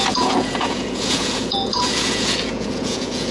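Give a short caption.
Takeout food containers being handled and opened.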